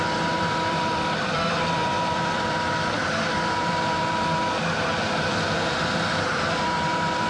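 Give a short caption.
Genmitsu ProVerXL 4030 CNC router's spindle milling a pocket in hard maple plywood: a steady whine over a broad hiss.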